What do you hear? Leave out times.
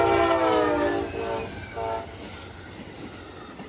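Freight locomotive air horns sounding over the rumble of a passing train: three short blasts.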